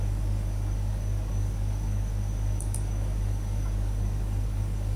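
Steady low electrical hum with a faint high whine, and two quick clicks in close succession about three seconds in.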